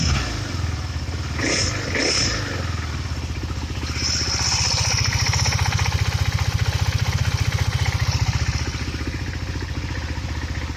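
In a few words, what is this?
motorcycle engine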